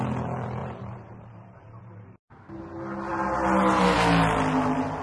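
Bus engine passing by twice: each pass swells to loud and fades away, with a short break between them. On the second pass the pitch drops a little as it goes by.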